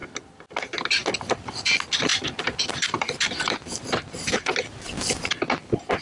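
Screwdriver turned by hand in a bolt, setting a threaded molly-type insert in a kayak's plastic hull: irregular metallic clicks and scrapes, a few a second, as the tip works in the screw head.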